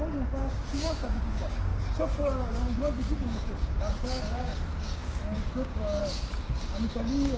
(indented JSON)
{
  "date": "2011-02-03 11:01:00",
  "description": "Brussels, Parc Tenbosch, football training.\nIxelles, Parc Tenbosch, entrainement de foot.",
  "latitude": "50.82",
  "longitude": "4.36",
  "timezone": "Europe/Brussels"
}